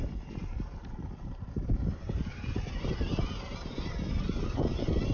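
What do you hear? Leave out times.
MN99S 1/12-scale RC crawler's small 260 electric motor and gearbox whining as it drives over sand and rock.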